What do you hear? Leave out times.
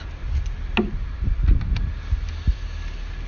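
Bosch cordless power driver spinning bolts out of the coolant expansion tank's mounting, in several short bursts.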